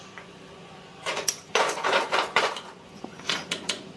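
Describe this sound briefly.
A steel trowel clinking and scraping against clay bricks and mortar as bricks are laid, in scattered sharp knocks.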